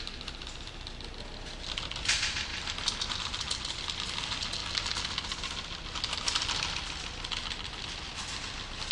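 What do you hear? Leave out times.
Computer keyboard typing in bursts of rapid key clicks with short pauses between them, over a low steady hum.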